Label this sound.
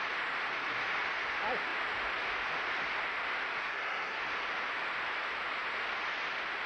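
audience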